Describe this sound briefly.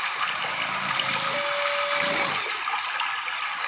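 Electric hand mixer running, its beaters churning thick cake batter in a glass bowl, with a steady motor whir.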